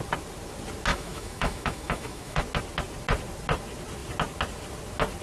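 Chalk tapping and clicking against a chalkboard while characters are written: a quick, irregular string of sharp little taps, about fifteen of them.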